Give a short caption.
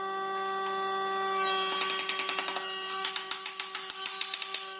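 Wooden mallet tapping a pine bed-frame rail in two quick runs of light blows, about five to eight strikes each, over a steady hum.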